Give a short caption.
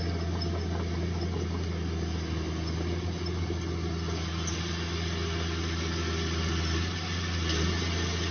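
Diesel engine of heavy earthmoving equipment running steadily.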